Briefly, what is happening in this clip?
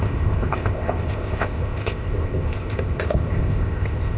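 Irregular metallic clinks and taps of bolts and hand tools being handled at a car's engine mount.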